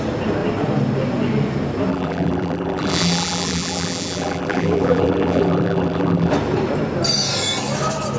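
Espresso machine steam wand hissing in two blasts, one about three seconds in lasting over a second and another near the end, over steady café chatter and machine noise.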